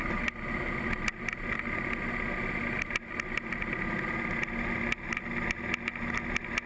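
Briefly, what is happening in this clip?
A Honda CRF1000L Africa Twin's parallel-twin engine running steadily as the bike rides a gravel road. Wind rushes over the bike-mounted microphone, and many short clicks and knocks come from the loose surface.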